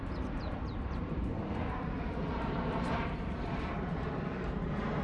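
Steady wind rumble on the microphone while a spinning reel is wound in against a hooked fish.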